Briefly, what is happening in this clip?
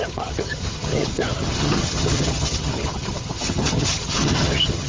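A man whispering in a hushed voice, with a few small faint clicks.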